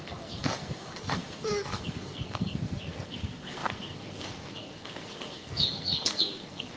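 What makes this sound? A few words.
bird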